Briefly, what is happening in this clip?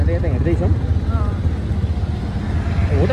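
Steady low engine and road rumble from a motorcycle being ridden along a rough street, with people talking over it.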